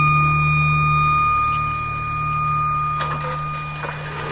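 Demolition excavator with a grab attachment working: a steady high-pitched whine over a low engine hum. The whine stops about three seconds in, and scattered knocks and crunches of breaking brickwork follow.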